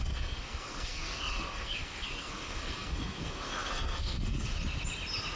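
Small birds chirping and calling intermittently over an uneven low rumble of outdoor background noise.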